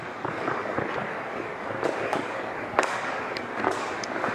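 Ball hockey play: several sharp clacks of sticks and ball on the court, the loudest near the start and about three seconds in, over a steady noisy haze.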